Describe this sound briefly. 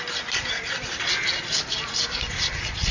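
Knife cutting through a ray's raw flesh near the gills, a run of short scraping, rasping strokes with a couple of low thuds.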